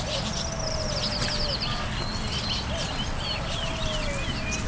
Thabor - St Hélier, Rennes, France - Oiseaux sur la pelouse
On entend des cloches. Des oiseaux picorent sur la pelouse. Les oiseaux s'envolent.